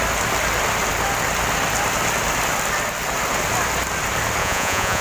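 Heavy rain falling steadily onto a flooded street and into the standing water.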